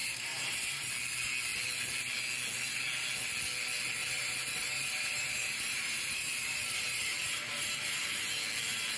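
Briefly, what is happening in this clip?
Electric angle grinder grinding rusty steel, running steadily with no breaks.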